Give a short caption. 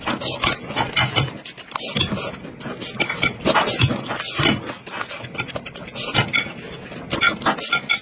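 A metal spoon clinking and scraping on a ceramic plate as egg fried rice is scooped up, in a string of short irregular clicks, with crunching bites of a raw green radish in between.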